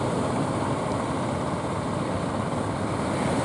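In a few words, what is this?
surf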